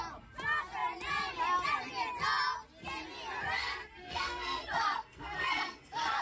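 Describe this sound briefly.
A squad of young girl cheerleaders shouting a cheer in unison, loud chanted syllables in a steady rhythm.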